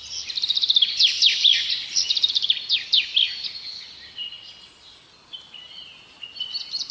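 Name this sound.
bird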